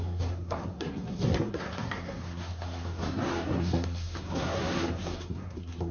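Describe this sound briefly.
Cardboard box and plastic packaging of a new vacuum cleaner being handled as it is unpacked: irregular rustling, crinkling and light knocks and scrapes.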